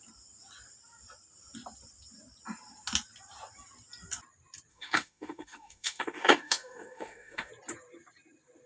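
Cooked crab shell cracking and snapping as the crab is pulled apart by hand: a scatter of sharp cracks, with a cluster in the second half and the loudest about six and a half seconds in.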